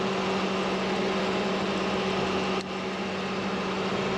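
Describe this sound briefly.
Mercury Sable's 3.0-litre V6 idling steadily with the hood up, just started and warming up after a new thermostat was fitted.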